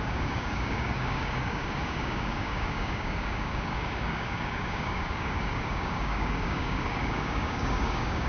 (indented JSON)
{
  "title": "berlin: weigandufer - A100 - bauabschnitt 16 / federal motorway 100 - construction section 16: combined heat and power plant",
  "date": "2014-01-22 17:35:00",
  "description": "steam exhaust of the combined heat and power plant\nthe motorway will pass about 350 m east of this place\nthe federal motorway 100 connects now the districts berlin mitte, charlottenburg-wilmersdorf, tempelhof-schöneberg and neukölln. the new section 16 shall link interchange neukölln with treptow and later with friedrichshain (section 17). the widening began in 2013 (originally planned for 2011) and shall be finished in 2017.\nsonic exploration of areas affected by the planned federal motorway a100, berlin.\njanuary 22, 2014",
  "latitude": "52.48",
  "longitude": "13.45",
  "timezone": "Europe/Berlin"
}